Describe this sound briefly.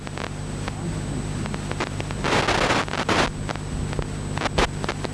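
Steady low electrical hum with a constant thin high whine, broken by scattered clicks.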